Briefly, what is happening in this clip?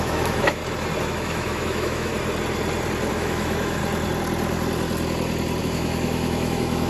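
John Deere 555 crawler loader's diesel engine running steadily while the machine is worked.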